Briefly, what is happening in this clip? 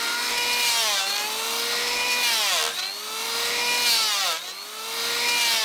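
Electric hand planer running and planing a wooden plank.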